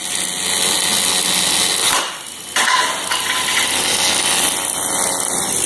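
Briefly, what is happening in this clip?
Brushless RC-airplane motor spinning a solid 3D-printed drum weapon through a polycord belt.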